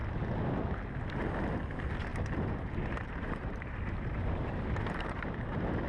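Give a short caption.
Wind buffeting the microphone of a point-of-view camera on a mountain bike riding downhill at speed, with the tyres rumbling over a dirt trail and the bike knocking and rattling over bumps.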